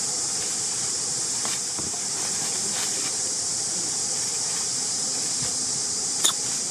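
Steady high-pitched drone of insects, with faint crackles of dry leaves and one sharp click about six seconds in.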